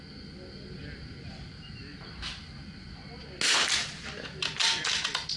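A single .22 rimfire rifle shot from a Vudoo bolt-action rifle about three and a half seconds in. About a second later comes a quick run of sharp clicks as the bolt is cycled.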